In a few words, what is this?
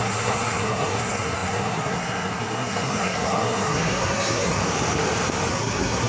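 traffic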